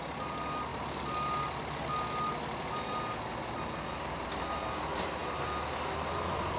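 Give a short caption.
Fire engine backing up.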